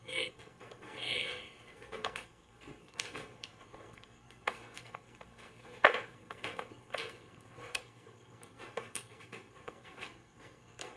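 Persian kittens playing on a hard floor: scattered light taps and scuffs from paws and a dangled cord toy striking the floor, with one sharp click about five and a half seconds in.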